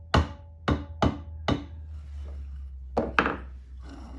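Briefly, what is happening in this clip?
Hammer tapping a bushing down into the pulley housing of a Walker Turner drill press head.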